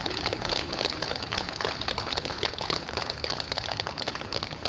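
Audience applauding: dense clapping from many hands, easing slightly toward the end.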